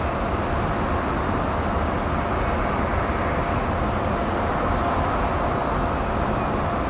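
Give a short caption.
Steady shipyard and harbour background noise with a constant mid-pitched machinery hum.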